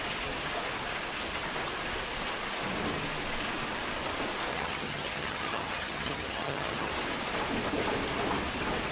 Worsborough Water Mill
Sound of the water wheel and wooden mill wheels.
Barnsley, UK, 17 August 2010